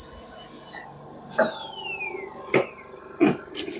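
High-speed dental air-rotor handpiece whining at a steady high pitch, then winding down about a second in, its whine falling smoothly over about a second and a half. A few short knocks follow as the unit is handled.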